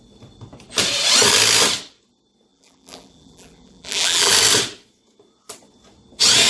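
Hand-held power drill run in three short bursts of about a second each, with pauses between them.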